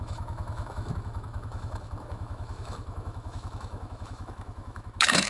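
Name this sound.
ATV engine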